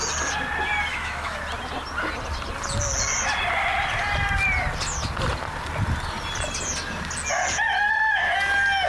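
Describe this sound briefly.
A flock of chickens: roosters crowing again and again, with hens clucking between the crows.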